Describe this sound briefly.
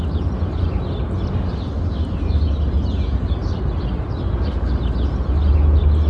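City park ambience: a steady low rumble of distant traffic, with small birds chirping throughout.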